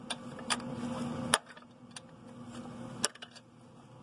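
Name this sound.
wrench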